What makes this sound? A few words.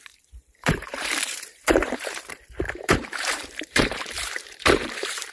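ice chopping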